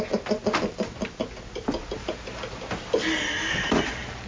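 A man's mocking laughter, a quick 'ha-ha-ha' that tapers off over the first second or so, then a single sharp smack near the end.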